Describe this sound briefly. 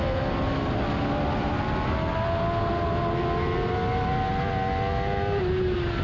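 Modlite dirt-track race car's four-cylinder engine heard from inside the cockpit at racing speed, over a constant low rumble.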